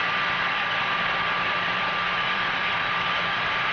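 Steady hiss and hum of the Apollo 8 onboard voice tape recording between crew remarks, with a thin steady high tone over the noise.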